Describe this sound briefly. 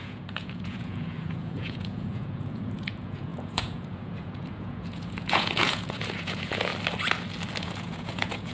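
Clear plastic wrapping crinkling and rustling off and on as a packaged 3D puzzle is handled and its printed sheets are drawn out of the bag. A steady low hum runs underneath.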